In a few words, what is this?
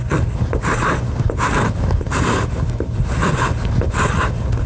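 wood rasp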